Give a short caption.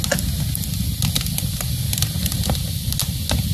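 Wood campfire crackling, with frequent sharp, irregular pops over a steady low rush.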